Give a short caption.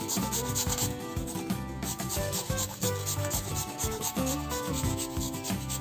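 Raw peeled potato being grated on a flat stainless-steel hand grater, repeated scraping strokes of potato against the metal teeth.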